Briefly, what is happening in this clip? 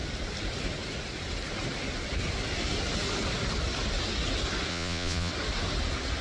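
Small waves breaking and washing over a rocky shore, with wind rumbling on the microphone.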